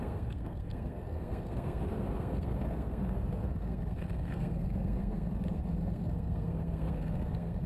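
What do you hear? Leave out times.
Bike-share bicycle rolling along a paved trail, with wind buffeting the camera's microphone and a few sharp clicks and rattles from the bike.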